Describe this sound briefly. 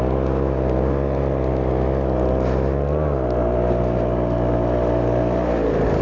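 The 134cc two-stroke engine of a tracked ski-propulsion unit runs continuously while pushing a rider through deep snow. Its pitch dips and comes back up several times as the throttle is eased and reopened.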